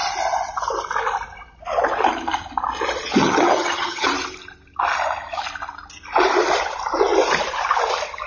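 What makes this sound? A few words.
wading footsteps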